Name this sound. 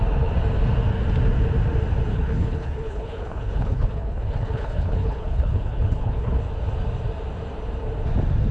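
cattle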